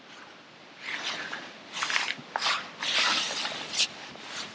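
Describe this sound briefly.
Close rustling and scraping of clothing and tackle as an angler plays a fish on a feeder rod and pushes out the landing net.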